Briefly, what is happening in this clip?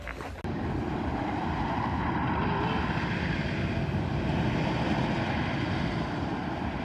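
Raven, a Custom Coasters International wooden roller coaster, with its train running on the wooden track.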